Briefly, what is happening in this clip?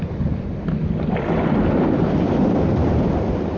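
Small sea waves washing at the shoreline, with wind on the microphone.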